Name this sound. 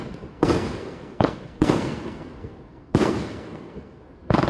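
fireworks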